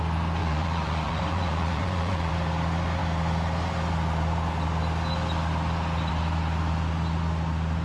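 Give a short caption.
Bobcat 873 skid steer's diesel engine running steadily as the machine drives across grass and undergrowth, powering a quick-attach EZ Mow 72-inch brush cutter.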